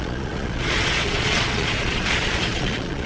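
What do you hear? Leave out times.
Plastic glove rustling and breadcrumbs crunching as a batter-coated chicken thigh is pressed and turned in a tray of breadcrumbs.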